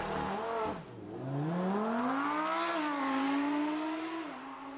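Lamborghini Huracán EVO Spyder's 5.2-litre naturally aspirated V10 revving once, then accelerating away from a standstill. The pitch climbs for about two seconds, dips near three seconds in, and steps down again about four and a half seconds in, then holds steady.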